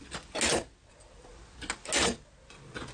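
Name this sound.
center punch, drill press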